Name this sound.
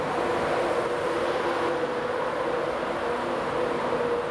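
passing train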